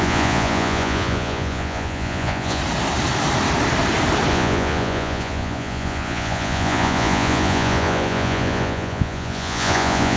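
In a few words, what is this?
ocean waves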